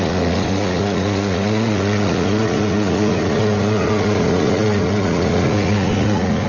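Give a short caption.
Longtail boat's engine running steadily at cruising speed, an even drone with a strong low hum that holds its pitch, over a hiss of wind and water rushing past.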